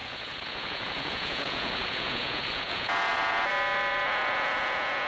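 Shortwave static hiss from the Cuban numbers station's channel on 11530 kHz. About three seconds in, a multi-tone data burst starts: a set of steady tones sounding together that shifts twice within a second, then settles into a dense buzz.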